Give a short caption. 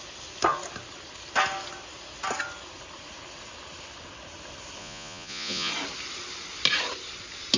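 Rabbit pieces with tomato and onion sizzling in a large metal wok-style pot over a wood fire, with a metal spoon scraping and knocking against the pan as the food is stirred.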